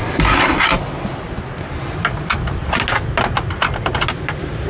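A 10 mm spanner being fitted to and worked on the top hinge screw of an old Dometic fridge door: a short handling clatter about half a second in, then a run of irregular sharp clicks as the spanner turns the screw in short strokes.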